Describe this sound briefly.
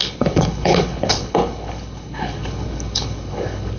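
Close-up chewing and mouth noises of a person eating soft meatballs in gravy, with scattered sharp clicks of a metal fork and knife against a plastic tub.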